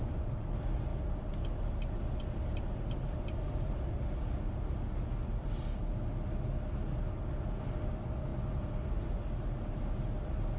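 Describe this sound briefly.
Steady road noise from a car cruising on the highway: a continuous low rumble of tyres and engine with a faint steady hum, heard from inside the cabin.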